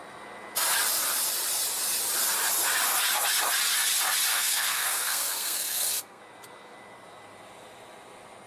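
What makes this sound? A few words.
compressed gas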